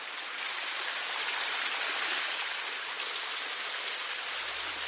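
Small mountain stream cascading over rocks, a steady rushing of water.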